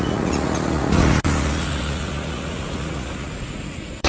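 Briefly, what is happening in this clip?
A motorcycle passing on the road.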